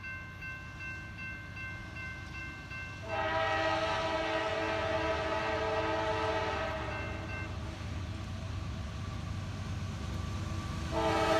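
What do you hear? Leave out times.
Railroad crossing bell ringing steadily as an approaching CSX freight locomotive sounds its air horn in the grade-crossing pattern.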